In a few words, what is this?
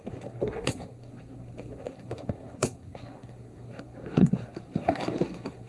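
packaging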